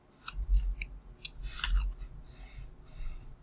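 Computer keyboard keystrokes: a handful of separate, irregularly spaced key clicks as a spreadsheet formula is typed character by character.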